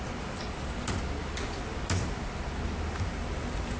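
Computer keyboard keystrokes: three sharp key clacks about a second apart, with fainter key taps between them, over a steady low hum.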